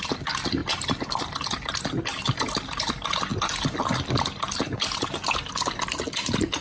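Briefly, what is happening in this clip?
Pit bull eating and lapping a wet raw meal and watermelon smoothie from a bowl: a fast, irregular run of wet mouth clicks.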